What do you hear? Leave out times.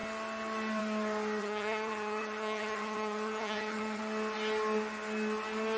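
Fisch electric orbital sander running steadily with its pad on plywood: a constant motor hum over a sanding hiss.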